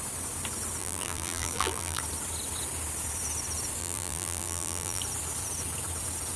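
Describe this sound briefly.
Steady high-pitched chirring of insects, with a few faint splashes of hands groping in shallow muddy water.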